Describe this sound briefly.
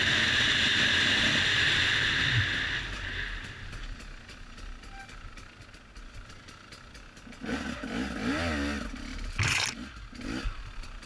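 2015 Husqvarna TE300 single-cylinder two-stroke enduro engine revving up and down as the bike rides a rough forest trail, with clatter from the bike.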